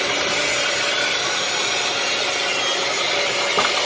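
Electric meat slicer's motor running steadily with a constant hum, its circular steel blade spinning as venison is pushed against it for jerky strips. One sharp click about four seconds in.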